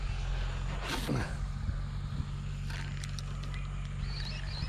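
JCB excavator's diesel engine running steadily, a low drone, with a brief downward whoosh about a second in.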